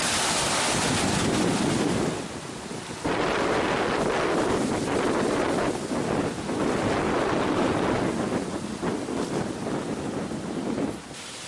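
Wind buffeting the microphone: loud, gusty rumbling noise that eases briefly about two seconds in, comes back suddenly a second later and drops away near the end.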